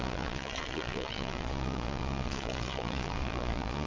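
Steady outdoor rush of river water and wind, with a few short splashy noises about a second in and again near three seconds.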